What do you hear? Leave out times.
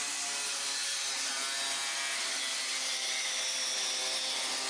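Cordless drill running at a steady speed, drilling into a steel sheet fastened to a trailer frame.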